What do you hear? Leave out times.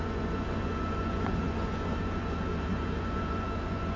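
Steady machinery drone aboard a ship.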